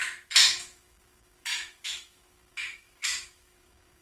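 Click-type torque wrench clicking off on the intake manifold stud nuts of a small-block Ford, three pairs of short clicks with pauses between. Each nut clicks off the moment force is applied, with no travel, so the nuts are at full torque.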